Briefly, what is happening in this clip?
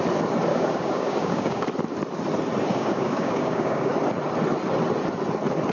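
Lionel Polar Express toy train running on its track, heard from a camera riding aboard: a steady loud rumble of the motor and wheels.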